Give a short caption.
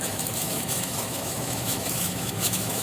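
Leaves and stems of a potted Aglaonema Red Siam rustling and crackling as they are handled and parted by hand.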